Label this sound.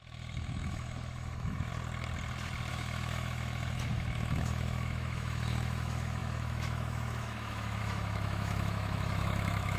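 tractor engine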